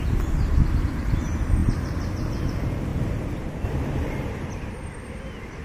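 Outdoor ambience: a low rumble of wind on the microphone, loudest in the first couple of seconds and easing off, with a few faint bird chirps about two seconds in.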